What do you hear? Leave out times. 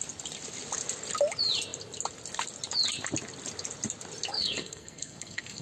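Water dripping at a rock seep, with scattered light clicks and knocks as plastic bottles and stones are handled.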